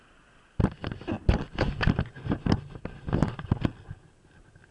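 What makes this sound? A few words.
camera mount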